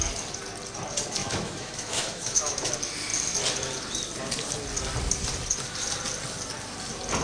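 Poker cardroom ambience: a steady murmur of players' voices with frequent short clicks of poker chips being handled.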